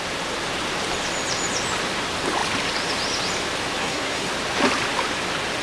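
Steady rushing of river water, with a few short bird chirps and one brief sharp knock or splash about five seconds in.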